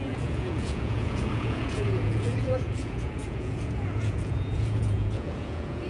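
Busy outdoor street-market ambience: indistinct crowd chatter over the steady low rumble of road traffic, with a vehicle engine running close by that fades a little near the end.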